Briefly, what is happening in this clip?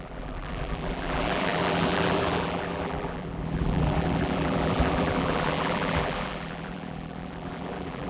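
Ocean waves breaking on a beach.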